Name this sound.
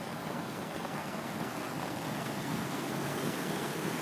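floodwater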